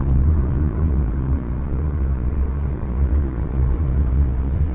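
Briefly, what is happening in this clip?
Steady low rumble of a car driving at road speed, heard from inside the cabin: tyre and road noise with the engine running underneath.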